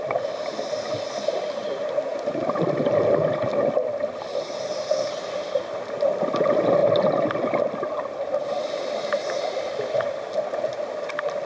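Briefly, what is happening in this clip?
Scuba diver breathing through a regulator underwater.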